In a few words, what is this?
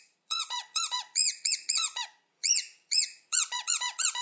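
squeaks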